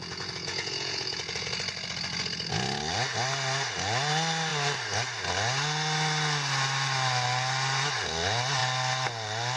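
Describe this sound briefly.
Two-stroke chainsaw running steadily.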